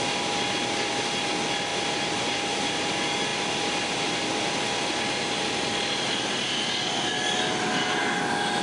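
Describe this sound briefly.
LIBA tricot warp knitting machine running at production speed: a loud, steady mechanical din.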